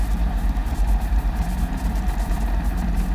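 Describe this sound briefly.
Robinson R22 helicopter heard from inside the cabin on final approach: a steady drone of piston engine and main rotor, with a fast flutter from the blades.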